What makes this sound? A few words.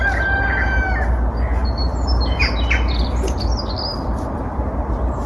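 rooster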